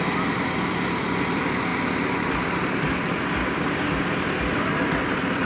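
Tractor-powered wheat thresher running steadily, an even mechanical hum from the engine and threshing drum.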